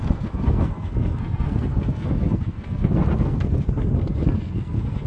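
Wind buffeting the microphone on a small boat at sea, a loud uneven low rumble mixed with water noise, with a few light knocks.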